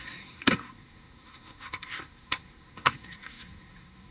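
Masking tape being handled and pressed onto a 1/48 plastic model kit fuselage: soft rustling of tape and plastic in the hands, with a few sharp clicks.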